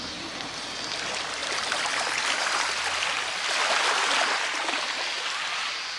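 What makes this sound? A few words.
waves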